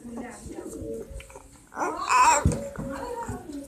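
Infant cooing and babbling, with a louder, high-pitched vocal sound about halfway through.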